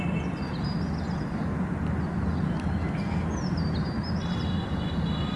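Steady low background hum with faint bird chirps recurring over it.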